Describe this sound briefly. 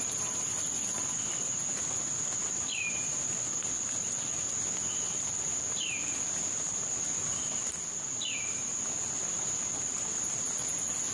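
Swamp insects holding one steady, high-pitched drone over a steady patter of water dripping through wet foliage after rain.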